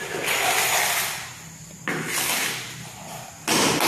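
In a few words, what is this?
trowel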